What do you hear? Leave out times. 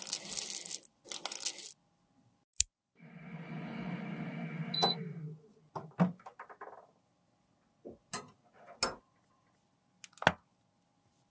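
Close-up handling sounds of a blush cushion compact being refilled.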